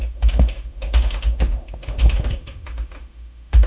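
Typing on a computer keyboard: a run of uneven keystrokes, ending with one much louder keystroke near the end as the typed command is entered.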